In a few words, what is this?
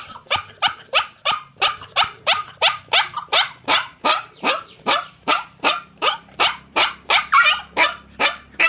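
dog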